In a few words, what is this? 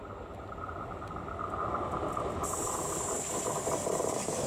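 passenger train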